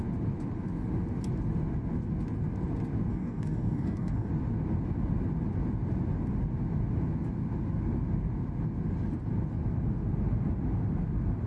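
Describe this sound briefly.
Steady low rumble and rush of a jet airliner's engines and airflow, heard from inside the passenger cabin during the descent toward landing.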